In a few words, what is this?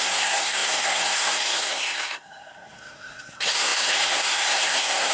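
chainsaw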